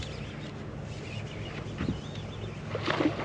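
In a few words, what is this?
boat motor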